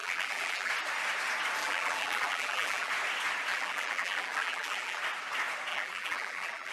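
Audience applauding, starting suddenly and holding steady, then easing off near the end.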